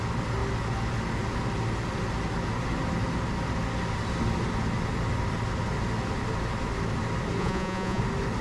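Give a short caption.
Carbureted piston engine and propeller of a single-engine light airplane droning steadily in cruise flight, heard from inside the cockpit.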